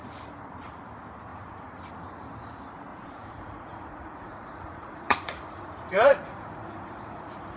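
A single sharp click of a golf club striking a ball off a hitting mat, over a steady low background hum. A short voice sound follows about a second later.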